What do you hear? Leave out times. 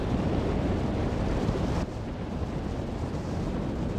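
Steady rushing road and wind noise of a car driving along a mountain road, with wind on the microphone.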